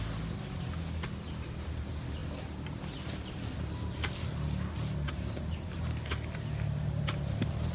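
Insects trilling steadily in a thin, high tone over a low rumble, with scattered light clicks.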